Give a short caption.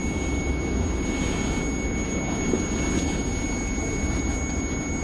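A car's warning chime sounding as one steady, unbroken high-pitched tone while the driver's door stands open. Under it runs a low rumble.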